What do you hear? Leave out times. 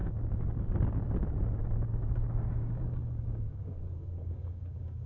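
Low, steady vehicle rumble with wind noise on the microphone.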